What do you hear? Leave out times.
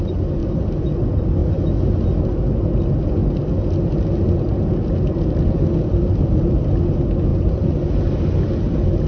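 A car being driven at road speed, a steady low rumble of road and driving noise.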